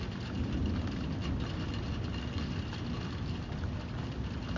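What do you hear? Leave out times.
Car being driven through a hurricane: steady engine and road noise.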